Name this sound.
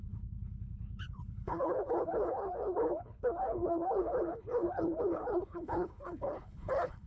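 dog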